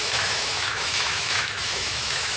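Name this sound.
spray paint can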